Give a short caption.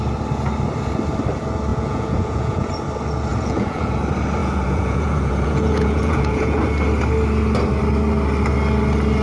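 SANY crawler excavator's diesel engine running steadily under load as it digs.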